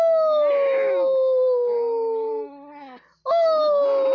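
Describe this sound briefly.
Dog howling.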